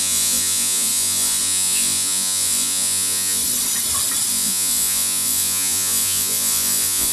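Steady rush of water flowing into a hot-water boiler's piping as the system is filled and air is pushed out of the line.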